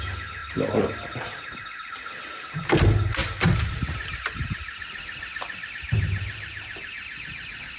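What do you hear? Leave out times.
Intruder alarm of an abandoned building sounding faintly in the background as a steady, rapidly pulsing high tone, set off by the explorers.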